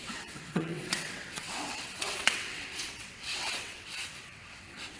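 Forearms and hands slapping and tapping against each other in a Wing Tsun Lat Sao arm-contact drill, with a few sharp slaps standing out over the rustle of clothing and feet shuffling on the mat.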